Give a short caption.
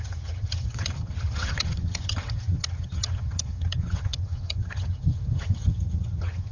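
Footsteps crunching through dry crop stubble: many small crackles and snaps scattered throughout, over a steady low rumble.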